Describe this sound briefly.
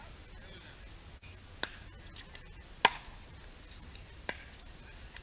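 Pickleball rally.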